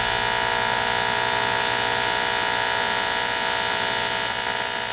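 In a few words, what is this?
welding arc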